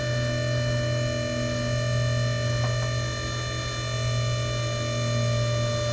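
Snorkel UNO 33E electric boom lift humming steadily as its platform is lowered, the test run of a freshly repaired bucket-tilt cylinder.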